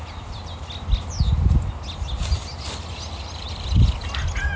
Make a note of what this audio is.
Soundscapes > Nature
Farm ambience 04/06/2024
ambiance, birds, rural, field-recording, farm, countryside, nature, rooster